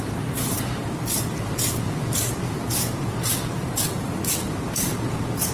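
Pencil being twisted in a small manual (non-electric) pencil sharpener, the blade shaving the wood and lead in short, even scrapes about twice a second.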